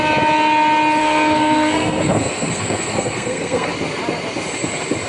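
MEMU electric passenger train running, heard from the open doorway: the wheels clatter over the rails throughout. A steady held horn sounds over the clatter and cuts off about two seconds in.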